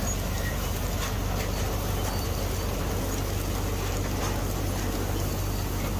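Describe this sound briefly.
Punni combine harvester running at work, its engine, cutter bar and threshing drum cutting and threshing mustard crop in a loud, steady drone with a constant low hum.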